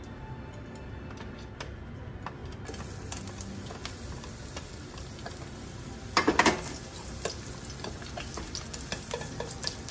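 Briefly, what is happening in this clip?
Sliced garlic sizzling faintly in oil in a nonstick pan, with light taps of wooden chopsticks as it is stirred.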